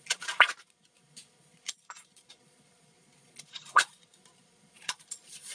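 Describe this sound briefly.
Hand tin snips cutting galvanized sheet metal: a string of sharp, irregular snips with the rattle of the loose sheet.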